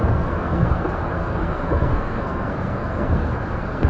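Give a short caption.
Car driving, its road and engine noise heard from inside the cabin through a windshield dashcam's microphone as a steady low rumble.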